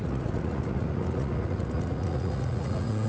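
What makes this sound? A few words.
car engine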